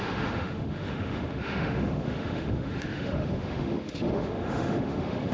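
Steady rush of wind over the microphone of a parachutist descending under a round canopy.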